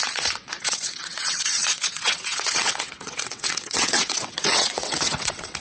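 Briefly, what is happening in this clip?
Foil trading-card pack wrappers being torn open and crumpled by hand: a dense run of sharp crinkles and rips.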